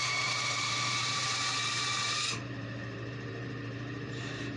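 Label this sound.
bandsaw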